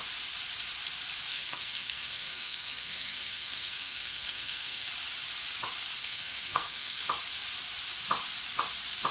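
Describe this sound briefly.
Diced root vegetables frying in a large roasting pan: a steady sizzle with irregular pops and crackles.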